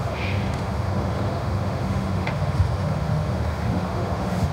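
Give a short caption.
Distant, unintelligible shouts and calls of soccer players across the field, on and off, with a few sharp knocks and a steady low rumble underneath.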